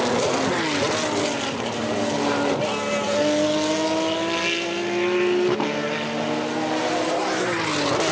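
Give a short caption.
Several F2/F3 single-seater race cars with V6 engines, one after another, braking and downshifting into a chicane. Their engine notes drop sharply in pitch several times, and in between they climb slowly again as the cars pull away.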